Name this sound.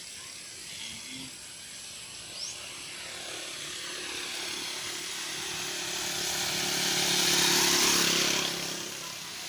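motorcycle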